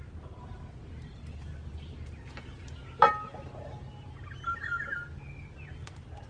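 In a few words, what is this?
frying pan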